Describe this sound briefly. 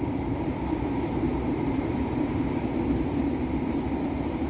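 Steady running noise inside an MTR A-Train electric multiple unit car in motion: a constant rumble of wheels on rail and running gear, with no clear clickety-clack rhythm and no change in pace.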